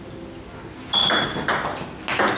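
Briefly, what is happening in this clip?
Table tennis ball in a fast rally, struck back and forth by bats and bouncing on the table, each contact a sharp click with a brief high ping.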